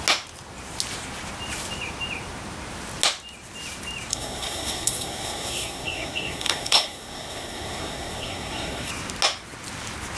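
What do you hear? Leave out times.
Pressure flaking a Texas tab flint preform with a copper-tipped flaker.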